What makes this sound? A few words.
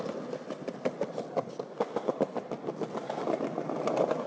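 skateboard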